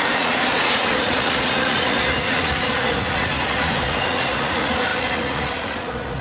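Intermodal container train's freight cars rolling past on the rails: a steady rumble of steel wheels on track with a constant whine, fading away near the end as the train moves off.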